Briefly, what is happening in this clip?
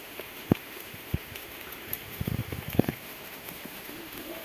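Light rain falling on wet pavement, a steady even patter.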